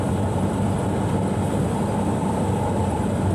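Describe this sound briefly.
Car interior noise while driving on a snow-covered road: the engine hums steadily under even tyre and road noise.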